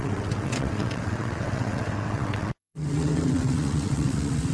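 Steady low hum of a running engine or motor. It drops out completely for a moment nearly three seconds in, then returns with a few steady tones.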